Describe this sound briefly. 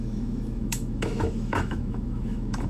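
Scattered light clicks and taps, about a dozen in irregular clusters.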